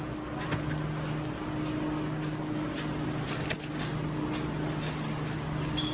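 Steady droning hum and rushing air of refrigeration fans in a chilled produce room, with scattered light clicks and rattles from a wire shopping cart and plastic produce packaging.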